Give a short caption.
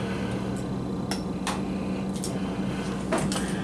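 A handful of scattered light knocks and clicks of dishes and utensils being handled on a kitchen counter, over a steady low hum.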